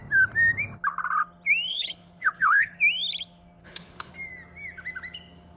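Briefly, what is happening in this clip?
White-rumped shama singing: a string of short whistled phrases, many of them quick rising notes, with lower, fuller notes in between.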